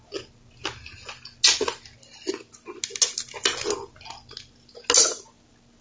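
Close-up chewing of a mouthful of raw salad greens and cucumber: irregular short crunching clicks and wet mouth sounds, with a handful of louder crunches spread through.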